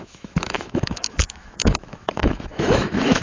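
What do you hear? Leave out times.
Handling noise close to the microphone: irregular knocks, scrapes and rustling as the recording device is moved and rubbed against fabric.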